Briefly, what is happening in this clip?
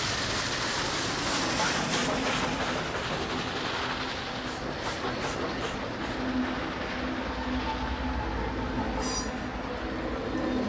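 Union Pacific steam locomotives, Big Boy 4014 (a 4-8-8-4 articulated) leading and 844 behind it, approach and pass at work.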